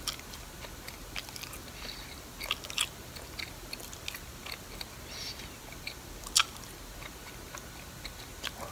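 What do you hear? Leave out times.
Three pieces of Bubbaloo bubble gum chewed with the mouth, giving faint, wet smacking and sticky clicking.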